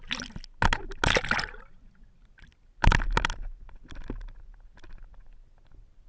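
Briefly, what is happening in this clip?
Water splashing and gurgling around a Water Wolf underwater fishing camera on the line as a hooked mirror carp splashes at the surface, heard through the camera's sealed housing.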